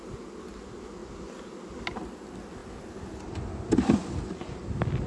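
Honeybees buzzing around an opened hive, a steady hum. Wooden knocks and scrapes from the hive frames being handled come about four seconds in and again near the end, louder than the hum.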